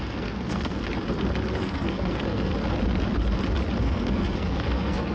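Rain pattering steadily on a car's roof and windows, heard from inside the cabin as an even hiss with faint scattered ticks.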